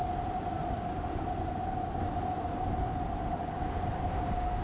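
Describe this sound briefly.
City street ambience.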